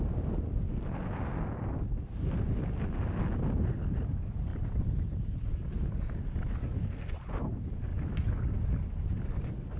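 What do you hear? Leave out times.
Wind buffeting a helmet camera's microphone on a fast mountain-bike descent, with tyre noise on dirt and gravel and frequent short knocks and rattles as the bike runs over bumps.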